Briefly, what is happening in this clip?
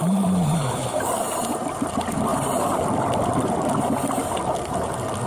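Underwater recording of a scuba diver breathing on a regulator: exhaled bubbles bubbling and crackling around the microphone.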